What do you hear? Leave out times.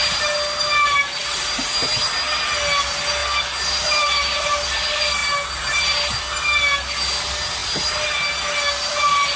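Stanley compact trim router running at speed and cutting along the edge of a wood panel, a steady high-pitched whine over the cutting noise.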